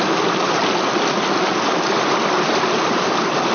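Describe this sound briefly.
Shallow rocky stream flowing and splashing over boulders in small cascades: a steady, unbroken water noise.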